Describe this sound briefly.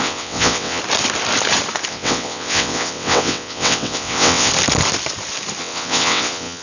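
Footsteps pushing through forest undergrowth, leaves and branches brushing and crunching in an uneven run of short cracks.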